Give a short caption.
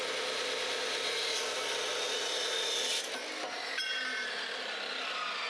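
DeWalt abrasive chop saw cutting through steel stock with a loud, steady grinding whine.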